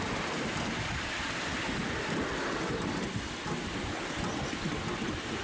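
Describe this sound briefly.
Miniature railway train running along the track, heard from a passenger carriage: a steady rumble and clatter of wheels on the rails.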